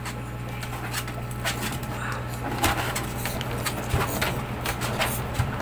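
Maltese puppy panting softly from nerves, with faint irregular clicks and rustles from handling as its ear hair is worked, over a steady low air-conditioner hum.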